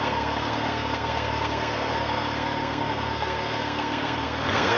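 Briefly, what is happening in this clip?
Snowmobile engine revving up and down repeatedly.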